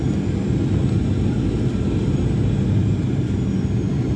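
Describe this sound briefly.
Steady cabin noise of a passenger aeroplane on its landing approach: a constant low drone of engines and rushing air, with a faint high whine that slowly dips and rises.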